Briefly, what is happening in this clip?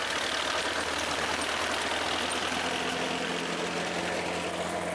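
Small diesel shunting locomotive (locotracteur) running and moving past close by, its engine loud and steady with the noise of wheels on rail.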